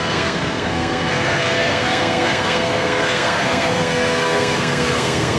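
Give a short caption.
Aircraft engines.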